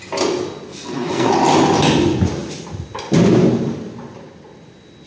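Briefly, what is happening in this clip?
Lift doors sliding: a small click.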